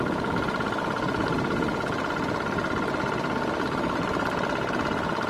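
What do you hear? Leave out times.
Kubota RT140 single-cylinder diesel on a two-wheel walking tractor running steadily under load as it drags a cultivator through flooded paddy mud, with the mud and water churning.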